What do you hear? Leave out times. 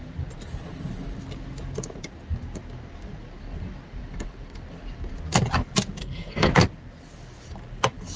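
Scattered sharp clicks, taps and light rattles of hands handling a plastic cab trim panel and fuse box cover.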